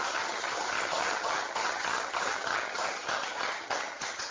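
Audience clapping, a dense patter of many hands that starts to thin out near the end.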